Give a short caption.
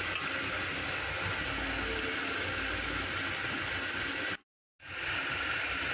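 Beef and trotters frying in a pot of masala, a steady sizzling hiss.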